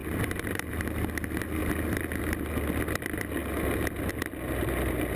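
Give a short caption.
Classic motor scooter's engine running steadily as it rides along a gravel road, over a heavy low rumble.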